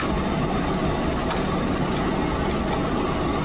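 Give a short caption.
Needle-nose pliers working a stuck RCA jack loose from the metal rear bracket.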